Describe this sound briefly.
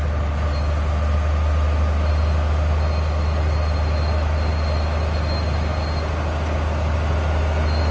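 Bulldozer's diesel engine running steadily at work, with short high-pitched squeaks from the running gear coming and going.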